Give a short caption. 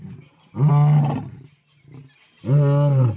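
Male lions roaring in a bout.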